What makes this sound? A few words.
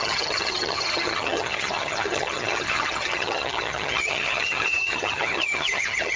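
waterfall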